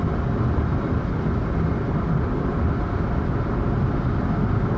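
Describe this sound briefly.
Steady low engine rumble of a running vehicle.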